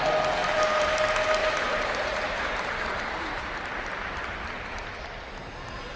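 Audience applauding in an ice arena, the clapping dying away steadily over several seconds.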